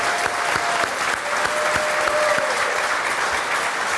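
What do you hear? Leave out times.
Audience applauding, easing off slightly.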